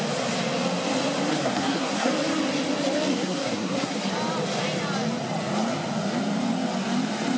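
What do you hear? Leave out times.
A field of speedway midget cars circulating slowly under caution, lining up two by two for a restart. Several engines run together, their revs rising and falling a little without any full-throttle surge.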